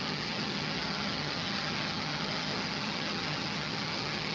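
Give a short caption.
Steady machinery noise of a vapour absorption chiller plant running: an even rushing noise with a constant low hum beneath, unchanging throughout.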